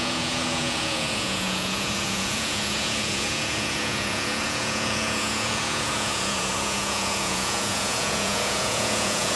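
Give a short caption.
John Deere pro stock pulling tractor's turbocharged diesel at full throttle under the load of the sled, with a high turbo whistle held steady over the engine.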